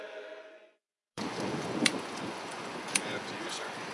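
Men's barbershop chorus holding a final a cappella chord that fades out within the first second. After a brief dead silence, a steady rushing background noise follows, with two faint clicks.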